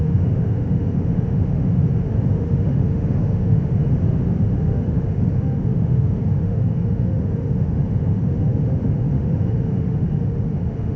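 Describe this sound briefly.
Tama Monorail train running along its elevated guideway, heard from inside the car: a steady low rumble of its rubber tyres on the concrete beam, with a faint high whine.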